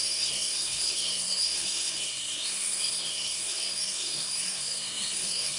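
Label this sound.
toy helicopter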